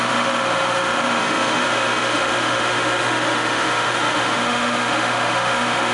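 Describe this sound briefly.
Aquarium pump running with a steady electric hum made of several held tones.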